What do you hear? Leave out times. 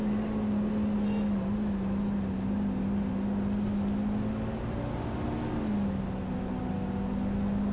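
Cooling fan of a Volvo B9TL double-decker bus with East Lancs Olympus body, heard from the passenger saloon: a loud steady whine.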